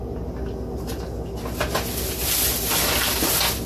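A paper grocery bag rustling as a hand rummages in it and lifts an item out, after a couple of light knocks. The rustling swells in the second half and stops just before the end.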